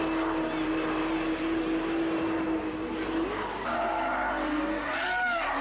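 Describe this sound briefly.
Drifting BMW cars, their engines revving up and down and holding high revs while the rear tyres spin and squeal in long slides. Sound from a succession of cars and passes.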